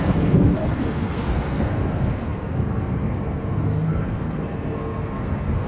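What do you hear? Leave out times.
City street traffic noise: cars and scooters driving past in a steady wash of road noise.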